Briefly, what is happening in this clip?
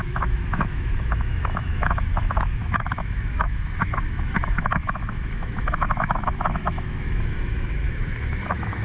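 Honda side-by-side utility vehicle driving over a rough, rocky dirt trail.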